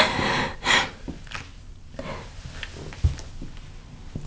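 A woman's sharp, shaky in-breaths and sniffles, as in fake crying while fighting back tears: two strong breaths about a second apart near the start, then fainter breathing.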